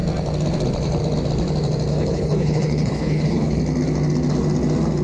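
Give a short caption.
BMW E30 drift car's M20 straight-six engine running steadily at low revs, loud and close, as the car creeps along at walking pace.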